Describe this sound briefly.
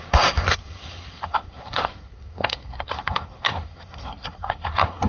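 Irregular sharp clicks and taps of a screwdriver and screw against the car's plastic door trim as the last door-panel screws are put in.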